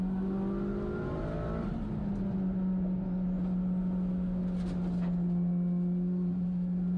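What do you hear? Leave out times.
Turbocharged race car engine at full throttle heard from inside the cockpit, revs climbing and dropping sharply through gear changes and corners.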